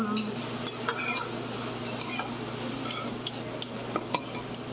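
A metal spoon clinking against a ceramic soup bowl while soup is scooped: a series of light, sharp clinks at uneven intervals, the loudest a little after four seconds in. A brief murmur of a voice at the very start.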